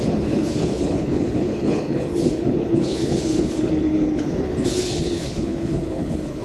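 C14 metro train heard from inside the carriage, rumbling steadily on the rails with a motor whine. In the second half the whine falls in pitch as the train slows into a station, with a couple of brief hisses.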